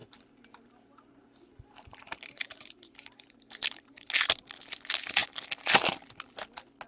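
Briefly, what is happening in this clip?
A few light taps.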